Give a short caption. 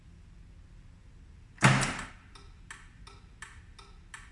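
Relay control board switching: a sharp clack as a push-button is pressed and the relay pulls in.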